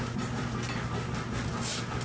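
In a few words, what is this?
rustling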